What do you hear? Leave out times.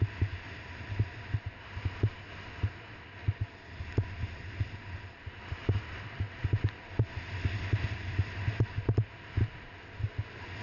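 Salomon Quest 105 skis sliding and turning on snow, a steady hiss, with wind buffeting the microphone in low rumbles and many sharp thumps from the run's bumps.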